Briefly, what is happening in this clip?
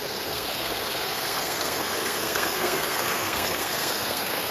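A small forest brook running: a steady rush of water that swells and fades.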